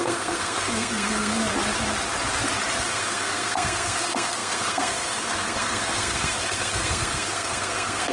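Chilli-garlic-soy sauce sizzling in oil in a non-stick frying pan while a spatula stirs it, with a few light knocks. Near the end comes a quick run of about eight spatula knocks against the pan.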